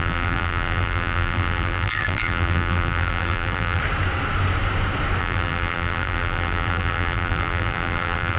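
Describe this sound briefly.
Steady road and engine noise of a car driving, heard from inside the cabin, with a low hum underneath.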